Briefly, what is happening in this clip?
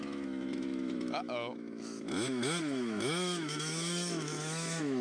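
Radio-controlled off-road truck's motor running under repeated throttle bursts.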